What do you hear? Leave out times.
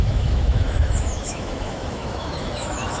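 A flock of small birds calling from the treetops: several groups of short, high chirps falling in pitch. Wind rumbles on the microphone underneath.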